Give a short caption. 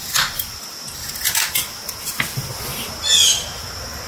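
Whittling knife cutting eastern white pine: sharp clicks and snaps as chips pop off at irregular intervals.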